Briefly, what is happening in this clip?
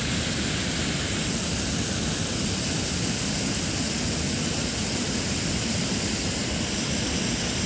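Water of the Venta River rushing and foaming over the wide, low drop of the Venta Rapid waterfall: a steady, unbroken rushing noise.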